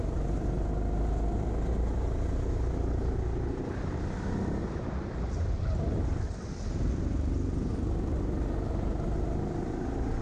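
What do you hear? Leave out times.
Sodikart rental go-kart driven at speed around the track, its motor running under load and mixed with wind rush on the onboard microphone.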